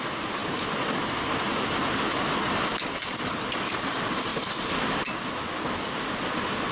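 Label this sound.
tape measure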